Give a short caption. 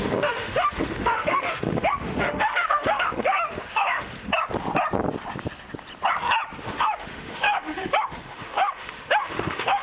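A litter of Australian Shepherd puppies yipping and barking, many short high calls overlapping without a break.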